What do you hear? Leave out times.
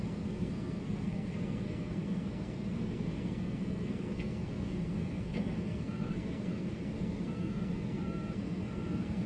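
Steady low drone of a heavy diesel excavator engine working under load.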